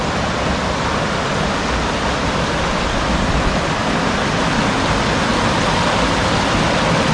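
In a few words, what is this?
stream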